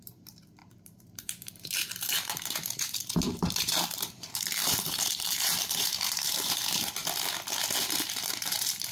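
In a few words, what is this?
plastic packaging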